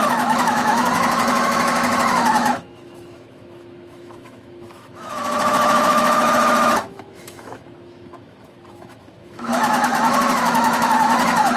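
Domestic sewing machine stitching coiled cotton clothesline rope together. It runs in three bursts of a few seconds each with short pauses between, and the middle burst starts slowly and speeds up.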